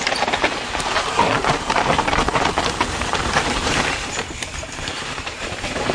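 Mountain bike rolling fast over rough, rocky trail: a dense run of knocks and clatter from the tyres and bike, loudest for about three seconds starting half a second in.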